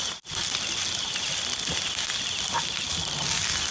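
Fried rice sizzling in a small cast-iron skillet over a wood fire, with many small scattered crackles as it is stirred with a wooden spatula. The sound drops out for a moment about half a second in.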